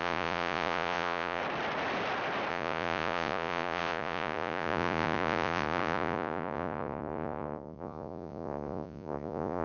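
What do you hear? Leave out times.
Wind rushing over the microphone of a camera held at the open window of a moving car.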